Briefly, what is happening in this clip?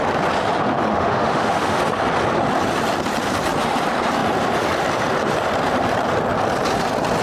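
Plastic sled scraping steadily over icy pavement as a dog tows it along.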